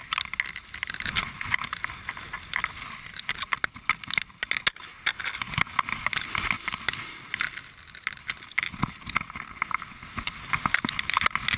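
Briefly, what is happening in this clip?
Snowboard sliding and carving down packed snow: a steady rush of the board's base and edges scraping the snow, with irregular knocks and chatter and wind on the microphone.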